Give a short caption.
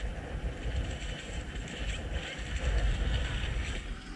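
Radio-controlled boat running at speed across the water as it passes close by, under wind buffeting the microphone; the low wind rumble is the loudest sound.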